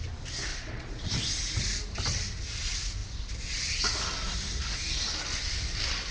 Maybachufer, weekly market - cleanup after market
weekly market at maybachufer, berlin, 13.06.2008, 19:50. after the market, workers scratching resistant dirt from the streets with iron rakes.
Berlin, Deutschland